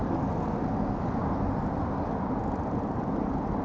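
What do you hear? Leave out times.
Steady low rumble of a pet stroller's wheels rolling over asphalt.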